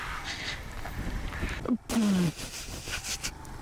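Small single-cylinder motorcycle engine running at low speed, with wind noise on the microphone. A short voiced exclamation, falling in pitch, comes about two seconds in.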